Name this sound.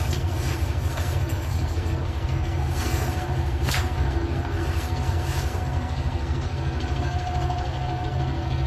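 rumble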